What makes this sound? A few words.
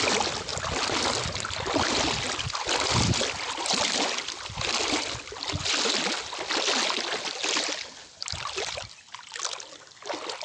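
footsteps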